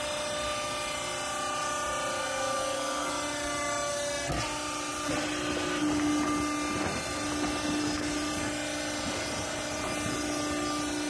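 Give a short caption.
Hydraulic power unit of a vertical rag baling press running with a steady hum.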